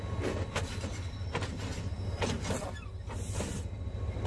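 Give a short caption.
GE RGE-24 diesel-electric locomotive passing at close range over a diamond crossing, its engine giving a steady low drone.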